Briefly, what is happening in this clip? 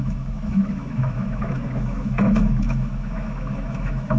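Boat engine running steadily at low speed, a constant low hum, with scattered knocks and clicks from gear and handling on the deck.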